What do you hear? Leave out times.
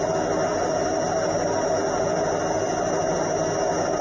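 Indesit front-loading washing machine on its spin cycle: a steady whirring hum with a thin high whine over it.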